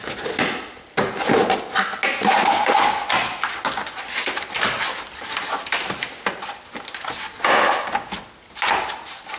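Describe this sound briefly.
Hard plastic battery cover being worked into place over a car battery: irregular clicks, knocks and scraping of plastic against the battery case and trim.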